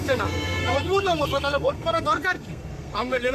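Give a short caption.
A man speaking Bengali without pause over steady road-traffic rumble, with a couple of short car-horn toots in the background.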